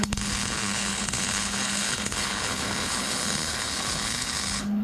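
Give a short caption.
Electric arc welding on a go-kart exhaust pipe.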